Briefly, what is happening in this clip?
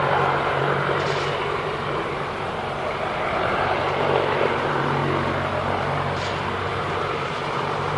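Jet engines of an Airbus A320-214, CFM56-5B turbofans, running at low power on the ground.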